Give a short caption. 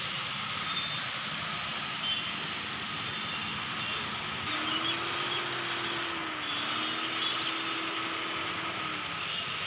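Busy street traffic: motorbikes and auto-rickshaws running, with vehicle horns honking now and then.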